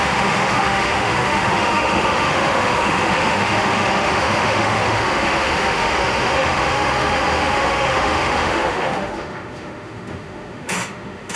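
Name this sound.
diesel engine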